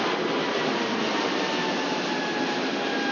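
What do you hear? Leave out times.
Airbus A220-300's Pratt & Whitney PW1500G geared turbofans at takeoff power as the jet climbs out past.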